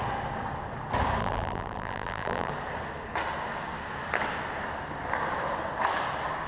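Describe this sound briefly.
Ice hockey play: skate blades scraping and carving the ice with a steady hiss, broken by sharp clacks and knocks of sticks and puck.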